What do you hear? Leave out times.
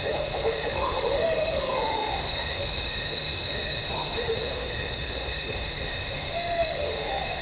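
Owls hooting at night, a series of gliding calls that rise and fall, several overlapping at times. Under them runs a steady, unbroken high-pitched night chorus.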